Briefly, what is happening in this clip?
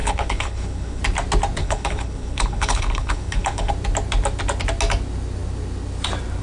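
Typing on a computer keyboard in several short runs of keystrokes.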